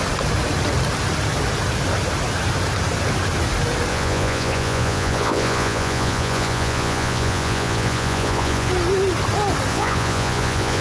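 Steady rushing of flowing water in a koi pond, with one sharp click about halfway through.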